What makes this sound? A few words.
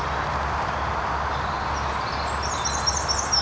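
birds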